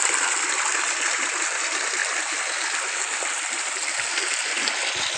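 Spring water pouring steadily from a spout and splashing onto rocks and into a shallow pool.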